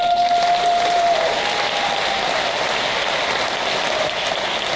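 Audience applauding, with a single long held high note in the first second and a half.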